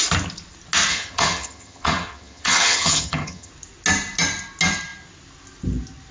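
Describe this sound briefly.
Long metal spoon stirring peas in tomato sauce in a stainless steel pot, scraping and clinking against the pot's sides and bottom.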